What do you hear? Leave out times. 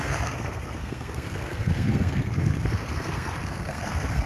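Small sea waves washing against rocks at the shoreline.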